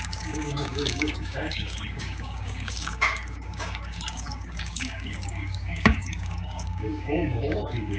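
Hot beef broth being poured from a glass measuring cup into a frying pan of browned meat, splashing and dripping, with two sharp clicks about three and six seconds in.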